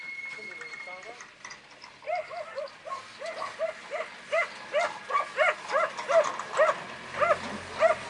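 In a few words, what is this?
dog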